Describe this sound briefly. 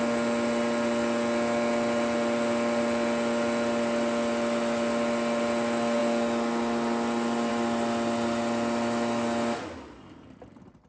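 Stihl backpack leaf blower's two-stroke engine revving up to full throttle.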